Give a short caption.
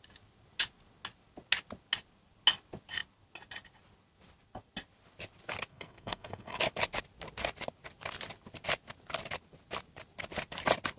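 A hand-held utensil stirring mascarpone into beaten egg yolks and sugar in a glass bowl, clicking and scraping against the glass.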